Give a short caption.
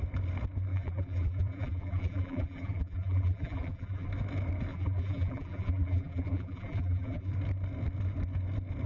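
Loud, steady rumble of wind and road vibration picked up by a seat-post mounted GoPro action camera as the bicycle rolls along a concrete path.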